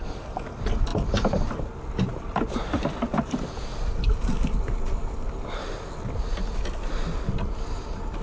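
Scattered knocks and clicks of gear being handled on a plastic fishing kayak as the live-bait well's hatch is opened and a baitfish is scooped out with a mesh net.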